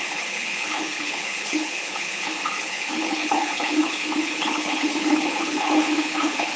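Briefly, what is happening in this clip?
Shower running.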